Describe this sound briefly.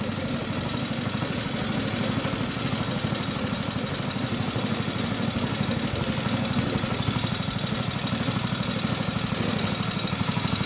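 JAP petrol engine of a Road Machines contractor's monorail running as the skip wagon travels along its track.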